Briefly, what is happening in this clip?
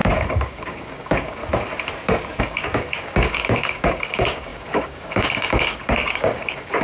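Boxing gloves punching a floor-to-ceiling ball.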